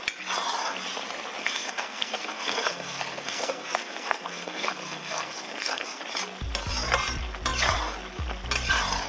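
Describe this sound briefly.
Roselle (kudrum) and jaggery sizzling in hot mustard oil with fried garlic in an aluminium kadhai. A spatula stirs and scrapes the pan in repeated strokes over a steady frying hiss.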